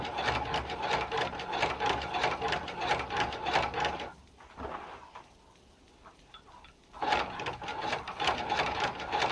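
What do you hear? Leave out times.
Hand-cranked Chinese patcher leather sewing machine stitching veg-tanned kangaroo leather: a fast, steady clatter of the needle and shuttle mechanism as the handwheel is turned.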